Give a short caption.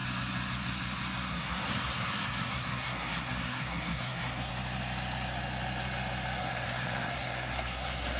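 Komatsu D20A small crawler bulldozer's diesel engine running steadily as the dozer pushes dirt with its blade.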